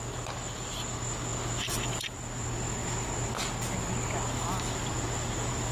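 Insects calling in a steady high-pitched trill, over a steady low hum, with a few sharp clicks.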